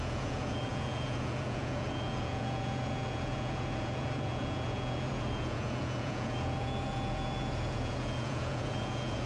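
F-16 fighter jet's engine and airflow heard inside the cockpit in flight: a loud, steady low drone with a thin high whine that wavers slightly in pitch.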